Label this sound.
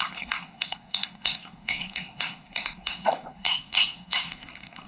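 spoon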